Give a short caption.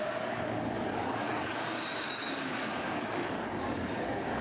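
Steady mechanical rumble and hiss of a theme-park ride, with faint high squeals like steel wheels on track.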